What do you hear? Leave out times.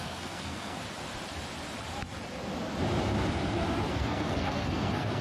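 Waterfall pouring into a rock pool.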